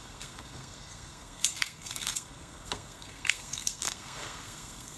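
Cooked tiger prawn being peeled by hand: its shell cracks and snaps in a string of sharp clicks, mostly from about one and a half seconds in, with wet squishing from the sauce-covered flesh.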